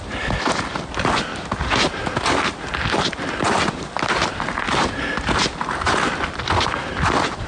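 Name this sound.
footsteps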